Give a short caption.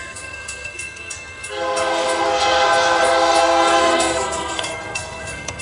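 Union Pacific diesel locomotive's air horn sounding a long, a short and a long blast for a grade crossing, over the rapid ticking of the crossing bell.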